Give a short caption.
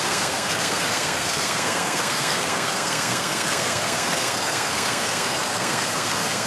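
Steady heavy rain.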